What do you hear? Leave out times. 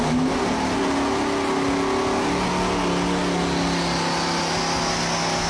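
Steve Morris Engines' quad-turbo V16 running hard.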